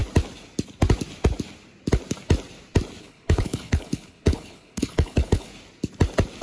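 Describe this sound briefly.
Aerial fireworks bursting overhead.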